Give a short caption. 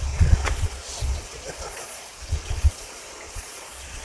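Wind buffeting the microphone in uneven gusts.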